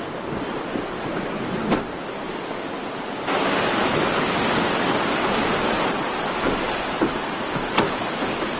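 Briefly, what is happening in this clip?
Whitewater rapids rushing around a raft, with wind on the microphone.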